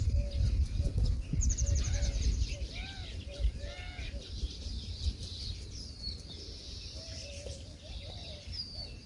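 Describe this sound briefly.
Birds calling: short chirps and high whistles.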